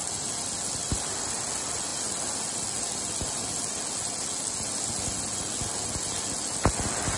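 VEVOR ultrasonic cleaner running, a steady hiss from cavitation in the water bath. A single sharp click sounds near the end as the stainless steel lid is set on the tank.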